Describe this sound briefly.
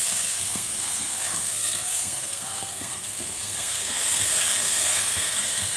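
A butter-and-flour roux sizzling in a frying pan as milk is added a little at a time and whisked in, with a wire whisk scraping and lightly clicking against the pan.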